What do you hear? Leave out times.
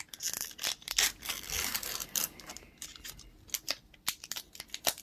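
A Magic: The Gathering Double Masters booster pack's foil wrapper being torn open by hand and crinkled.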